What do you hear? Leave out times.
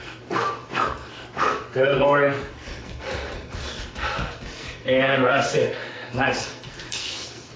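A man breathing hard while shadowboxing.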